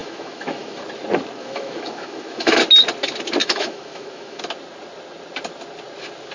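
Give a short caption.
Inside a car moving through typhoon rain.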